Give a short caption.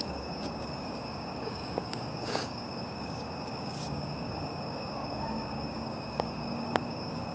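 Crickets trilling steadily at a high pitch over a low hiss, with a dozen or so sharp clicks scattered through.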